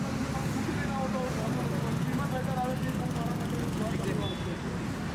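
A man talking to a group over the steady low rumble of street traffic.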